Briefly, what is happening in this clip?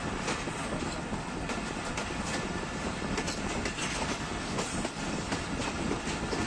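Passenger coach of the Pakistan Express rolling along the track, heard from its side. A steady running noise of steel wheels on rail, with irregular clicks and clacks over rail joints and points.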